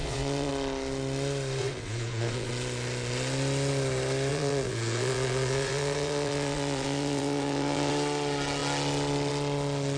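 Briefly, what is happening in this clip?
The Valach 280 B4 four-cylinder boxer engine of a 50% scale Piper Clipped Wing RC model airplane running at high power through aerobatic flight.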